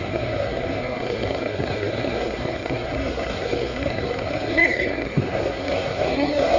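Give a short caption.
Nitro engines of 1/8-scale RC buggies whining and revving around the track, their pitch rising and falling.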